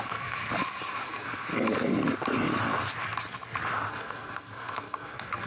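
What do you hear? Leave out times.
Footsteps crunching and crackling through frozen leaf litter and thin snow, with small clicks throughout.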